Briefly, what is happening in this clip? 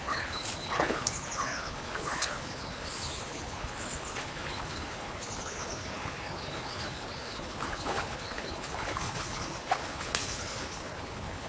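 Small songbirds singing, short high chirps and trills repeated all through, over a steady outdoor hiss.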